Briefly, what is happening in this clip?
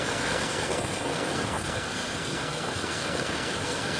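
Motorcycle engine running under way, its note rising and falling gently with the throttle, over a steady rush of riding noise.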